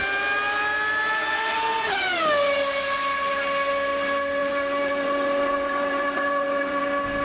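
Car's mechanical whine while driving on the motorway: it rises slowly in pitch, drops sharply about two seconds in, then holds one steady pitch.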